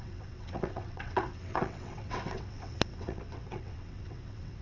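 Hasston 8-inch insulated combination pliers cutting through 16 mm² green-yellow cable: a series of faint crunches and clicks as the blades bite through the insulation and copper strands, with the sharpest click about three seconds in. The cable cuts fairly easily.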